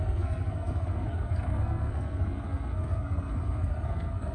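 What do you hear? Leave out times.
JCB 3DX backhoe loader's diesel engine running steadily as the machine drives along a dirt track, a constant low rumble.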